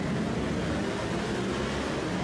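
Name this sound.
motorcycles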